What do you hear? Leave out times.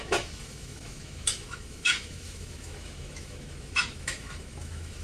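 A metal spoon stirring boiled mutton into frying masala in a stainless steel pan, knocking and scraping against the pan over a steady sizzle.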